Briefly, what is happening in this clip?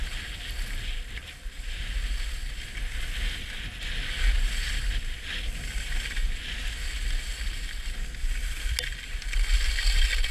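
Skis sliding and scraping over packed snow on a downhill run, a rough hiss that swells and fades with each turn, with wind rumbling on the microphone.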